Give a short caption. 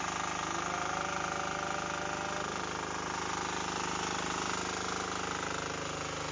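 Engine-driven water pump running steadily, sucking water up a suction hose out of a newly drilled tube well to flush it clean.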